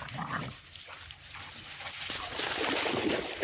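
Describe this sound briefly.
Two dogs playing and vocalising.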